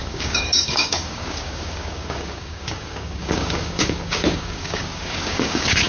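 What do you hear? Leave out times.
Scattered metallic clinks and knocks of hand tools and metal parts being handled.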